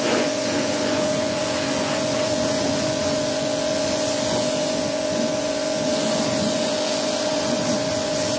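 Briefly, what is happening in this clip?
Pressure washer running steadily, with a constant motor hum under the hiss of its water jet spraying the wheel arch and brake disc.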